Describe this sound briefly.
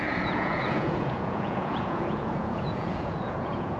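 Steady wind noise on the microphone, with faint, scattered bird chirps.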